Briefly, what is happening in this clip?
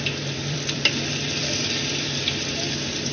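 Flour-battered cauliflower florets deep-frying in a wok of oil over medium heat: a steady sizzle and bubbling, with a few light clicks as a fork turns the pieces against the wok.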